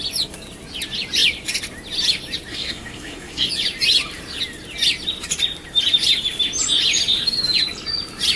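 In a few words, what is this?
songbird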